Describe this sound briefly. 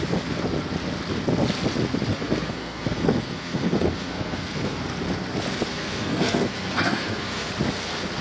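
Wind buffeting the microphone over the water noise of outrigger canoe paddles, with irregular splashes and knocks from the strokes.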